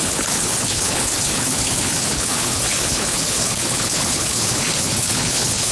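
Steady soft rain, an even hiss with scattered faint drop ticks.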